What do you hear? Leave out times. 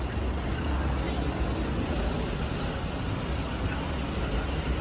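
Busy city street ambience: a steady low rumble of road traffic with passers-by talking.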